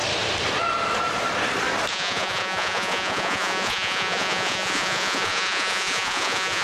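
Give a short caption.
Game ambience: a steady noisy din with scattered knocks and thuds and indistinct voices.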